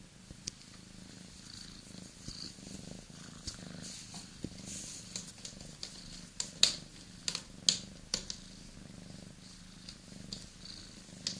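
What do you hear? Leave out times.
Bengal kitten purring quietly and steadily while being stroked.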